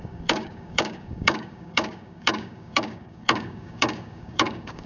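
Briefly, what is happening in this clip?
Hand hammer striking the rusted steel running gear of a 1937 Porter steam locomotive.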